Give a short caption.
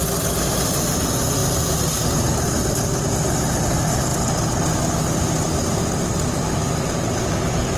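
Alstom diesel-electric locomotive of the State Railway of Thailand pulling a passenger train slowly past at close range as it arrives to stop, its diesel engine running with a low drone. The passenger coaches follow, wheels rolling on the rails.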